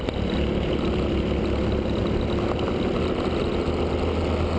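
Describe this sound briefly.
Small four-stroke single-cylinder Honda kart engine of a Cadet kart, heard on board, its pitch rising and falling over and over as the kart accelerates and backs off through the corners, with the engines of other karts running close ahead.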